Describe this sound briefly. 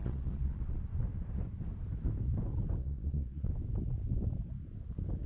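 Strong wind buffeting a GoPro microphone during a bike ride, a heavy low rumble that swells and drops with the gusts.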